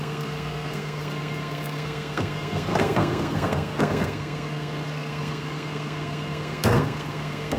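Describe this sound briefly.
Rear-loader garbage truck idling with a steady low hum.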